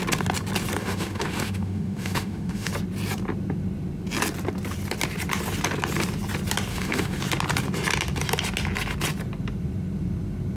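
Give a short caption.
Origami paper crinkling and rustling under the fingers as it is folded and creased, in irregular runs of small crackles with short pauses between them.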